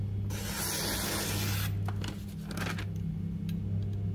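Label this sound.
knife cutting paper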